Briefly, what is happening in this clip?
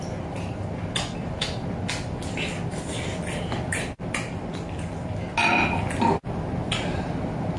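Clam and other shellfish shells clicking and clattering against a plate and each other as they are handled and pried open.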